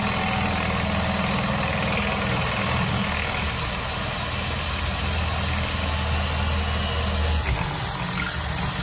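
Hand drill with a quarter-inch bit running steadily at high speed, boring a hole through a fiberglass rifle stock, with a steady high whine over the motor noise.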